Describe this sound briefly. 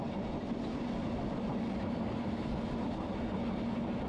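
Vintage Manx Electric Railway electric tramcar running along the line: a steady rumble of wheels on rail.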